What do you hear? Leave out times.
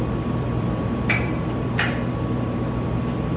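A steady low hum with a faint constant high whine over it, like a fan or electrical equipment running.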